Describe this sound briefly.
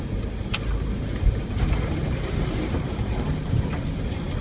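Off-road vehicle rumbling along a rough dirt trail, engine and suspension noise heard from inside the cab.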